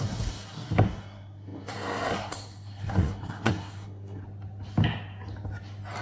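Handling knocks and clunks of a Vitamix blender's plastic jug as its lid is gripped and it is lifted off the motor base, with short scraping sounds between, five or six knocks in all. A steady low hum runs underneath; the blender motor is not running.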